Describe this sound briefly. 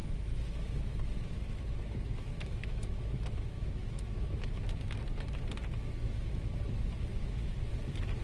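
Car driving on a wet road in the rain, heard from inside the cabin: a steady low road and engine rumble with the hiss of tyres on wet pavement.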